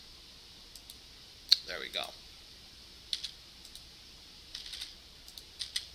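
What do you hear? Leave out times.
Computer keyboard keystrokes in small clusters of one or two, typing two-digit numbers into a web form.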